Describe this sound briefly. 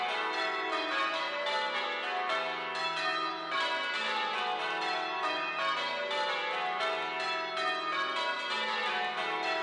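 A ring of ten church bells, cast as a complete ring by Taylors of Loughborough in 1948, being change rung, the bells swinging full circle. It is a steady, unbroken stream of strikes in rows that run down in pitch, one row after another.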